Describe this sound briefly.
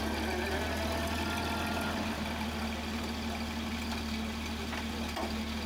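1943 Dodge WC52 Weapons Carrier's freshly rebuilt flathead straight-six running steadily at low speed as the bare chassis drives slowly.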